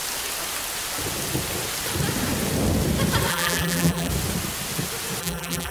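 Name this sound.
thunderstorm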